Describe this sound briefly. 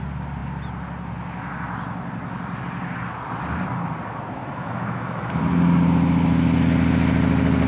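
A diesel cab-over semi-trailer truck approaching at road speed: the engine note builds.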